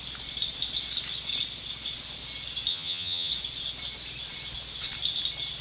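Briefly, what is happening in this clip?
Dense insect chorus of crickets: a steady, high, shrill trill with rapid pulsing chirps through it.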